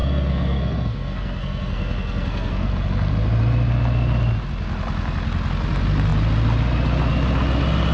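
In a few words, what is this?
diesel engine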